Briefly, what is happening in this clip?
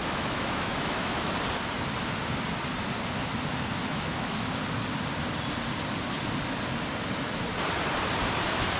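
Rushing water of a mountain stream or waterfall.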